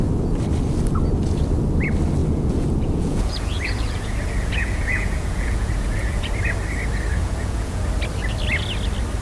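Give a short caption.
Small birds chirping in short, scattered calls over a steady low outdoor rumble.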